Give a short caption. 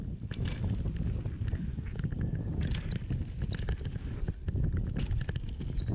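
Electric mountain bike descending a bumpy dirt downhill trail at speed: a steady rumble of tyres and wind buffeting the bar-mounted microphone, with frequent sharp knocks and clatters from the bike over bumps and jumps.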